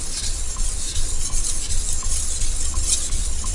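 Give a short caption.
Kitchen knife blade stroked back and forth across a whetstone with light, smooth strokes, a steady scraping rasp: the first sharpening passes on a dull edge.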